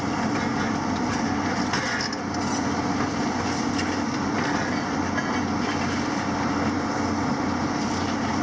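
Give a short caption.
Diesel engines of a JCB and a Hitachi 250 demolition excavator running steadily under load. Scattered clinks and knocks of rubble and scrap are handled by their grabs.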